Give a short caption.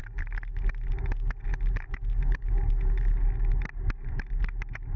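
Wind and road vibration on a bicycle-mounted camera riding a dirt road: a loud, steady low rumble with constant fine rattling clicks.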